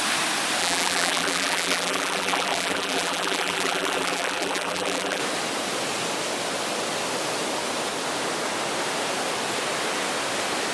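Fast-flowing river in a gorge rushing steadily, an even wash of water noise, its flow still raised by heavy rain two days earlier.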